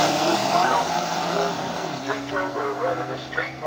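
A turbocharged minivan and a Ford Mustang accelerating hard down a drag strip, their engines pulling up in pitch and fading as they run away. A man's voice over a PA system takes over in the second half.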